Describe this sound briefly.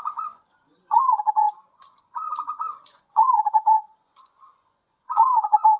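Zebra doves (perkutut) cooing in short repeated phrases, one after another.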